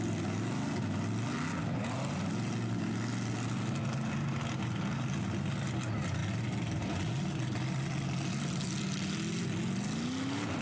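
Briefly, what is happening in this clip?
Naturally aspirated big-block Chevy V8 in a mud truck running under heavy throttle through a mud pit.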